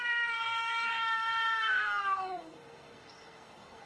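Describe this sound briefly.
Domestic cats yowling at each other in a fight standoff: the aggressive warning call of a cat squaring off. A short call comes first.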